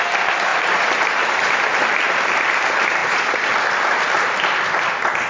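Audience applauding, a dense, steady patter of many hands clapping that dies away near the end.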